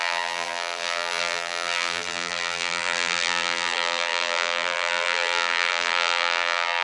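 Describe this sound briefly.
Boeing 777's twin GE90 jet engines on landing: a steady jet rush on short final.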